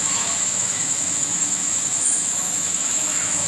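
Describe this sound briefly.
A cricket trilling steadily at a high, unchanging pitch.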